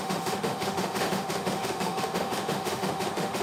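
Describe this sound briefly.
CNY E900 computerized embroidery machine stitching a design: a steady, fast run of needle strokes over a constant motor whine, with a few louder clicks here and there.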